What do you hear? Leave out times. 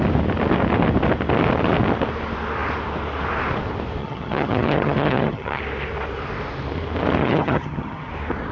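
Wind buffeting the microphone over a motorcycle engine running while riding along a road.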